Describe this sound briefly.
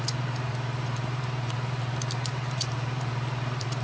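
Small needle file scraping and ticking faintly against a toy train knuckle coupler as it is worked into the trigger-pin opening to clean it out: scattered light scratches and clicks.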